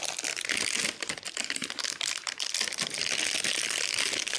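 Thin plastic packaging crinkling and crackling continuously as small plastic slime tubs are handled and pulled out of it.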